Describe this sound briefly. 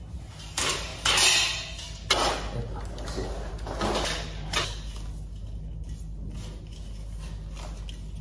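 Flat-pack furniture parts being handled and fitted: several short knocks, clinks and scrapes of metal frame bars and panels against each other and the floor, over a steady low hum.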